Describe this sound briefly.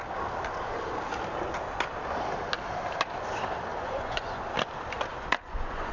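Skateboard wheels rolling steadily over concrete, with sharp clacks now and then from tails popping and boards landing.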